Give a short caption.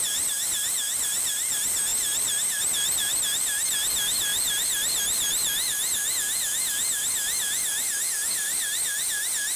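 2x72 belt grinder running with a chef's knife held against a wet 600-grit belt under an air-water mister, wet-sharpening the edge.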